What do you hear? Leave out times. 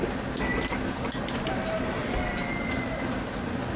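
A few faint, light clicks and taps of metal tongs against a stainless stockpot and glass mason jars as green beans are packed into the jars, over a steady quiet background hum.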